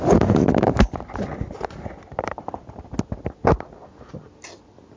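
Irregular knocks and clicks, with a denser clatter in the first second and two loudest single knocks, one about a second in and one a little past the middle.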